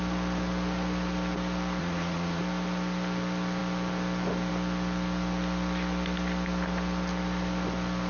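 Steady electrical mains hum, a stack of constant tones, with a few faint soft rustles of paper pages being handled.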